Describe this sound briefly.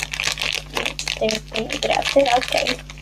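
Crinkly plastic wrapper of a toy packet being handled and pulled open.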